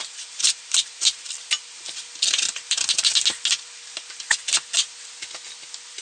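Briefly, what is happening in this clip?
A kitchen knife cutting through a red cabbage and knocking on a plastic cutting board, in irregular sharp knocks.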